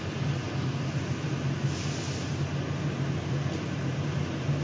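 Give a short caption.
Vacuum blower of a CNC knife cutting machine's suction table running steadily with a low hum.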